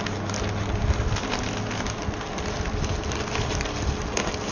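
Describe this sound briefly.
Plastic courier mailer and bubble wrap crinkling as a parcel is opened and unpacked.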